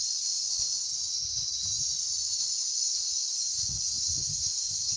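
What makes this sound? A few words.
insects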